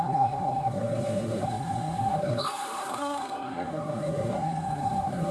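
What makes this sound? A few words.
level crossing alarm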